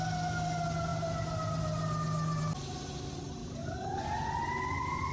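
A siren wailing in slow glides: its pitch sinks gradually, then about three and a half seconds in it rises again and holds high. A low steady hum under it cuts off suddenly about two and a half seconds in.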